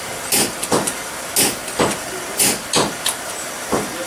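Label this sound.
forging hammer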